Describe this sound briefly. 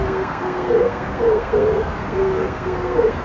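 Oriental turtle dove cooing.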